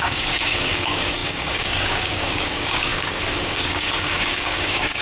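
Cornflour-coated chicken pieces frying in hot oil in a pan: a steady sizzling hiss with scattered small crackles and pops.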